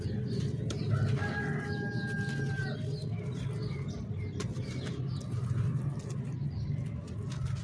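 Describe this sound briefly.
Dry clay chunks being crushed and crumbled by hand into gritty powder, giving many small crunches and crackles.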